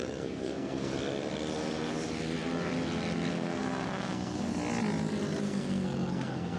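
Flat-track racing motorcycle engines running hard on a dirt oval, the engine note rising and falling as the bikes go through the turn.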